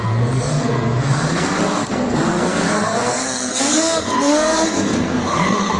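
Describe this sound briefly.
Rear-wheel-drive race cars on track, their engines revving hard. Their pitch climbs and falls again and again as they accelerate and shift, with tyre noise underneath.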